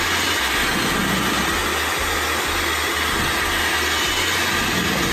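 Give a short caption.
Electric hand mixer running steadily, its beaters whipping egg whites in a glass bowl as they stiffen for a batter coating.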